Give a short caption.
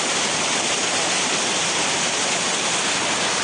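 Water running steadily down a small forest waterfall and along its rocky stream, an even rushing noise with no breaks.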